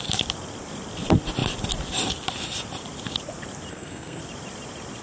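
A handful of irregular knocks and clicks over the first three seconds or so, then a faint steady hiss.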